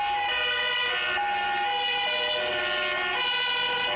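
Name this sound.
siren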